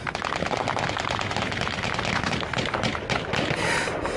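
Sustained automatic gunfire, several guns firing at once, with sharp shots overlapping at many a second without a break.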